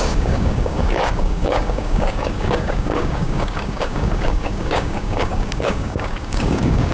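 Close-miked chewing of crunchy food: a series of sharp, crisp crunches, roughly two a second, over a steady low rumble.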